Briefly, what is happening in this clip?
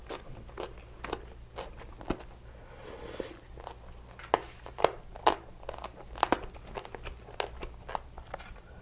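Close-miked chewing of pork with crunchy cartilage, with many sharp crunching clicks.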